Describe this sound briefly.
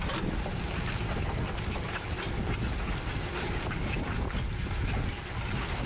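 The 6.7-litre six-cylinder diesel of a McCormick X7.624 tractor running steadily while pulling a five-furrow reversible plough in work, with the rush and rattle of soil turning over the plough bodies and wind on the microphone.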